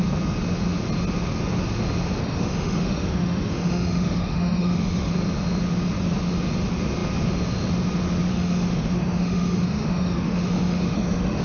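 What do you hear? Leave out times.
Electric motor and propeller of a radio-controlled FPV plane in flight: a steady hum under a constant rush of wind.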